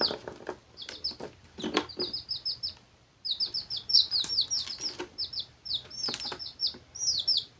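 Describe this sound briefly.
Domestic chicks peeping.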